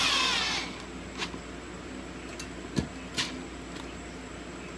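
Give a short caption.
Small cordless electric screwdriver running as it drives a screw into a metal bracket. Its whine drops in pitch as the motor slows.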